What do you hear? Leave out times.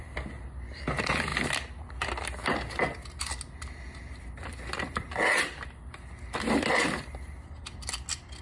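A clear plastic parts bag crinkling and rustling in irregular bursts as it is handled and opened, with a few small clicks of parts being handled.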